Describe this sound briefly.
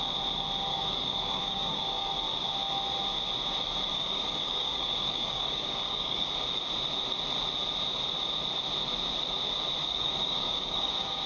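Vertical wind tunnel for indoor skydiving running at flying speed: a steady loud rush of air, with a constant high whine on top.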